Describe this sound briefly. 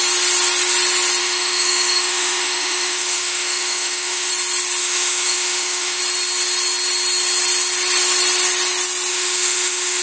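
Work Sharp Knife & Tool Sharpener running at top speed, a steady whine of its motor and abrasive belt, with a knife blade held against the belt wet with honing coolant.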